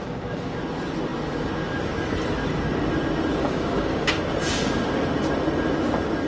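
Steady mechanical hum inside a parked passenger railcar running on shore power, from its onboard equipment, slowly getting louder. A couple of sharp clicks and a short hiss come about four to four and a half seconds in.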